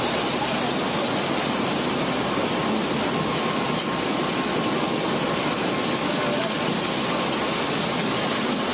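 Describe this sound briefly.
Barge unloading cobblestone: a steady, unbroken rush of stones running down out of the hold onto the conveyor, together with the unloading machinery running. The noise is dense and even, with no separate knocks standing out.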